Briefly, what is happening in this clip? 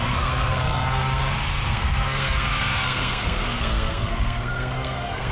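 An engine running steadily, with a constant low hum and a pitch that wavers slowly up and down.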